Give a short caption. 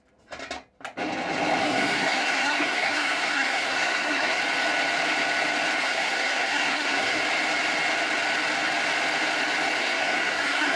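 Belt grinder switched on: a couple of clicks.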